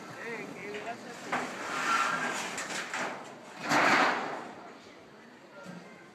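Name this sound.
metal sheets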